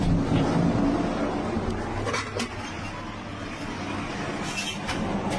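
A battery that exploded while charging, burning: a loud, steady rush of fire and venting gas, with a handful of sharp crackles and pops.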